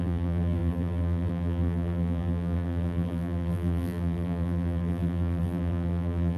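Steady low rumble of a semi truck idling, heard from inside the sleeper cab.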